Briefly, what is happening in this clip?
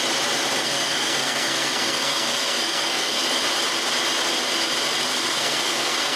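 A few light clicks and knocks.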